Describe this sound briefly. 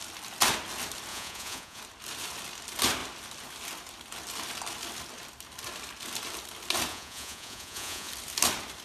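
Thin plastic masking sheet crinkling and rustling as it is pulled off a freshly painted tractor.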